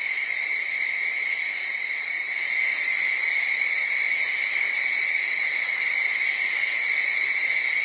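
A steady chorus of night insects, a continuous high trill with no breaks, over faint background hiss. It grows slightly louder about three seconds in.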